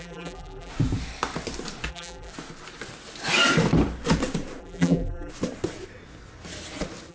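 A taped cardboard shipping case being opened by hand: a small blade cutting the packing tape, then cardboard scraping and knocking as the case is handled and the boxes inside are pulled out. A loud rasping tear comes about three seconds in, followed by a few thumps.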